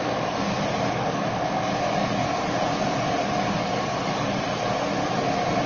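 Steady background hum and hiss with a faint steady whine in it, unchanging throughout, with no distinct knocks or handling sounds.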